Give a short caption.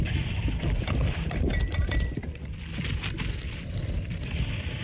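Bicycle ridden over a rough dirt trail: the frame and parts clink and rattle over bumps and roots against steady tyre and wind rumble.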